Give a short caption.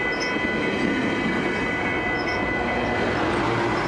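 GO Transit bilevel passenger coaches rolling past at close range: a loud, steady rumble of wheels on the rails, with a high, steady squeal of wheels held over it.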